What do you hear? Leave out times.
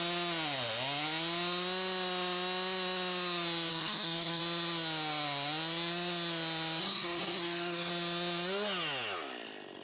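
Stihl two-stroke chainsaw at full throttle cutting into a fresh pine log, its pitch dipping again and again as the chain bogs in the wood.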